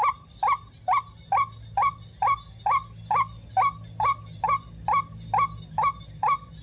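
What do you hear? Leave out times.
White-breasted waterhen calling.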